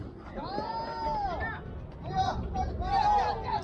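A bat hitting the ball with one sharp crack right at the start, followed by players shouting on the field: one long call rising and then falling in pitch, then more shouted voices.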